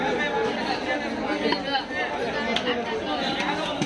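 Chatter of several people talking, with a few sharp knife chops on a wooden chopping block.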